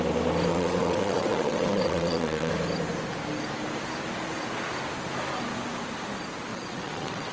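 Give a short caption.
Road traffic at an intersection: a steady hum of passing vehicles.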